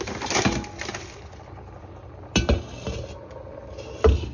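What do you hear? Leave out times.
Wooden spoon working a nonstick pan of meat in broth.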